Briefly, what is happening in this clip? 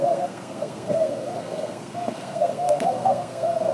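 Doves cooing repeatedly, in a series of low, wavering calls.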